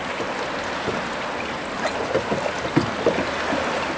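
Small waves lapping softly against the hull of a small open boat, with little splashes coming more often after about two seconds, over a faint steady hiss of the sea.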